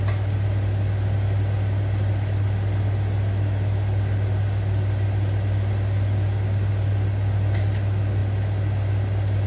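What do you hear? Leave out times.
A steady low hum from a motor or appliance, the loudest sound, over the bubbling of a pot of water at a rolling boil.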